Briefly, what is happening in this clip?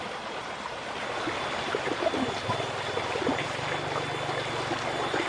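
Shallow rocky stream flowing: a steady, faint rush of water.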